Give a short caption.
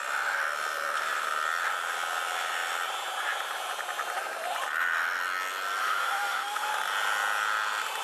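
Sur-Ron Light Bee electric dirt bike being ridden on a dirt track: a high motor and drivetrain whine that rises and falls in pitch with the throttle, over a steady rushing noise.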